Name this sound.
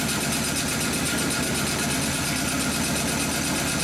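small engine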